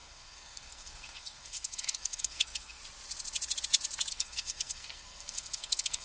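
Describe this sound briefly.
Glue brush working PVA adhesive over paper.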